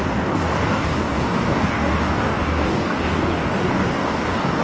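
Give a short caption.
City street traffic: cars and buses running and passing close by, a steady road noise.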